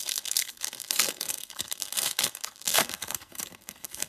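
Foil wrapper of a 2014 Panini Select football card pack crinkling and being torn open by hand: a dense run of crackles, with the loudest tear about three seconds in.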